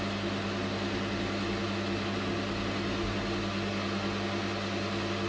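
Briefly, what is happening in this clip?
Geared-head metal lathe starting up and running steadily while turning brass hex bar stock down to round for bushes. Its gear whine and hum shift in pitch a few times.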